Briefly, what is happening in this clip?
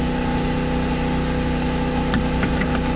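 A steady engine-like hum at a constant pitch. Over it, runs of ratchet-wrench clicks as the 15 mm nuts under the motor mount are loosened.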